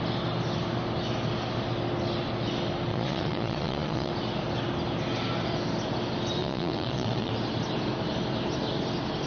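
Large drum barn fan running, a steady rush of air with a faint constant hum.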